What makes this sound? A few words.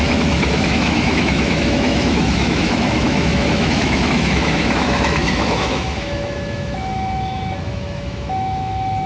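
train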